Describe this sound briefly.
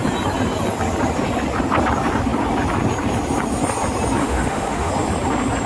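Alleppey Superfast Express passenger train running along the track, a steady noise of the moving train and its wheels on the rails.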